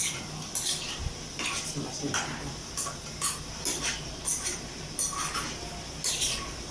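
Metal spoon clinking and scraping against a small frying pan as food is stirred: a series of short, irregular clinks, roughly two a second.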